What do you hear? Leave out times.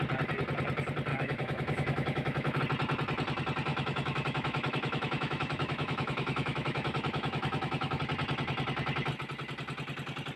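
Fishing boat's engine running steadily at low speed under way.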